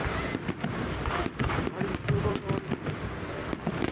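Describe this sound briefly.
Starmine fireworks display.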